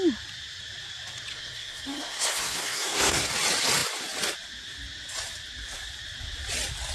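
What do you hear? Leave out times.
Forest insect chorus, a steady high-pitched drone of several constant tones, with a few loud bursts of dry leaves and twigs rustling and crackling.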